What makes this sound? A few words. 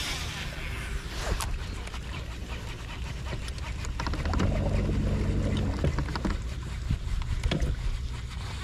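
trolling motor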